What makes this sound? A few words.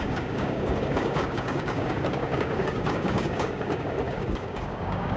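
diesel train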